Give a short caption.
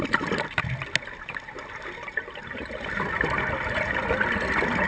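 Muffled underwater sound through a camera housing: scuba regulator exhaust bubbles gurgling and rushing in surges that swell and fade.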